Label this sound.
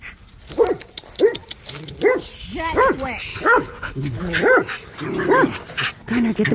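dog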